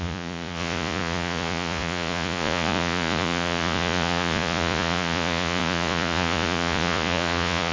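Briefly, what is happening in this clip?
Cascading waterfall pouring over stepped rock ledges.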